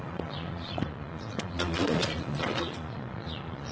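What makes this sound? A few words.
door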